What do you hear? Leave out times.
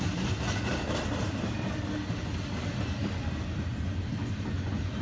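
Double-stack intermodal freight cars rolling steadily past, their steel wheels running on the rails in a continuous low rumble.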